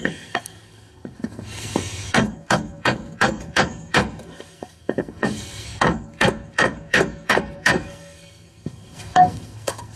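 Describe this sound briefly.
Hammer striking a wooden board held against a new pinion seal, driving the seal into a Ford Explorer's rear differential housing.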